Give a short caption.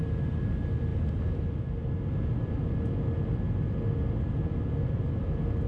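Steady cabin noise of an Airbus A319 jet airliner in flight: engine drone and rushing air, heard from a window seat over the wing.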